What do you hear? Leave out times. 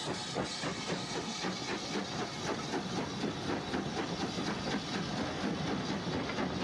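Steam locomotive working hard as it hauls a goods train away, with a steady rapid chuff of exhaust and hissing steam.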